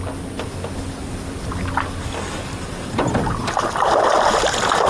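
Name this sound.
fish splash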